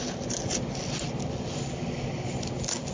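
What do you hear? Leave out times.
Copper pennies clinking and clicking against one another as fingers push through a fanned-out row of coins.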